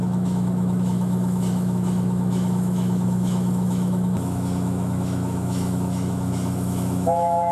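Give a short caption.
LNER A4 steam locomotive standing at a platform with steam hissing from around its cylinders.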